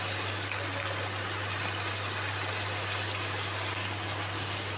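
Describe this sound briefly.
Spice masala sizzling steadily in hot oil in a karahi as it is fried down (bhuna), over a steady low hum.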